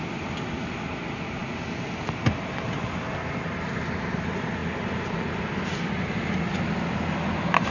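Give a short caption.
Steady running of motor vehicles.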